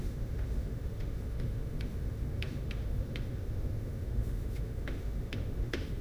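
Chalk ticking and scratching on a chalkboard as letters are written: a series of short sharp clicks, denser and louder in the second half. A steady low rumble runs underneath.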